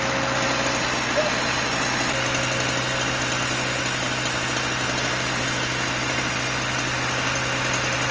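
Fire brigade turntable ladder truck's engine running steadily at a constant speed, an even hum with no revving.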